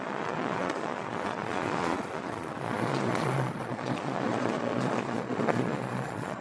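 Manhattan street ambience: a steady wash of city traffic noise. A low steady hum comes in about two and a half seconds in and stops shortly before the end.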